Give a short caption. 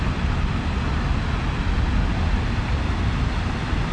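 Steady low rumble of wind on the microphone.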